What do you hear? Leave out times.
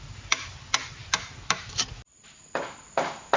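Hammer striking a wood chisel, chopping a mortise into a solid timber beam: sharp knocks at uneven intervals.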